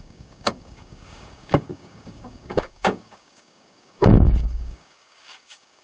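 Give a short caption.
The plastic slide switch on a Suzuki Jimny Sierra's overhead dome light clicking as it is moved between positions.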